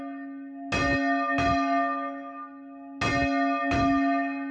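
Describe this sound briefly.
Church bells swung in full rotation in the Valencian volteig style.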